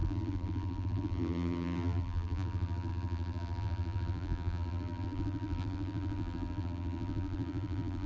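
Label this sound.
dirt bike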